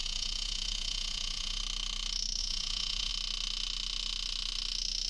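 A steady mechanical hum with several high whining tones, briefly changing about two and a half and five seconds in.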